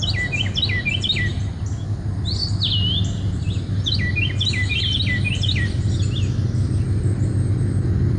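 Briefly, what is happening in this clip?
Songbirds singing: repeated phrases of quick falling chirps, several birds overlapping, over a low steady rumble.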